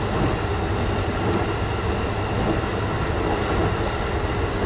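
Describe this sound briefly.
Steady running noise of a JR East E233 series electric train heard from inside the car while it travels through a tunnel, with occasional faint clicks from the wheels on the rails.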